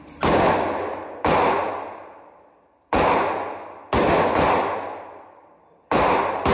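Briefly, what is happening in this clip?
Eight single rifle shots from a Smith & Wesson M&P15 AR-platform rifle, fired one at a time at uneven intervals, with two pairs close together. Each shot echoes and fades off the walls of an indoor range.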